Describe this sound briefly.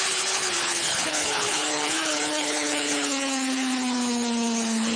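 BMW S1000RR superbike's inline-four engine at racing speed, with heavy wind rush.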